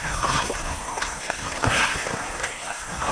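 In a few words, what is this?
canoe paddle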